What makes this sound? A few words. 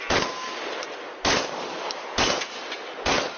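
shotgun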